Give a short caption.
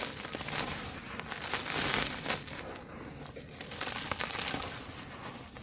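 Dry, powdery dirt with small stones crumbled and squeezed by hand and sifted back onto the pile: a dense, gritty crackle with hissing swells each time a handful pours down.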